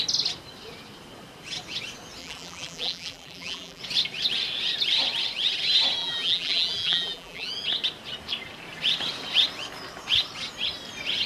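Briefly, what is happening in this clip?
Red-rumped swallows twittering: many short, curved chirps in quick runs.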